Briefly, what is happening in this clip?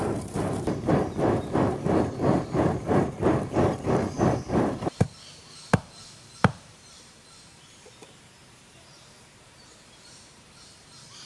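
A hand-spun clay centrifugal blower forcing air into a small wood fire.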